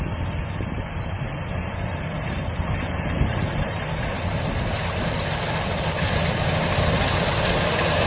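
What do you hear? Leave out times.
Kubota DC-93 rice combine harvester's diesel engine running steadily while it cuts, growing louder as the machine comes close.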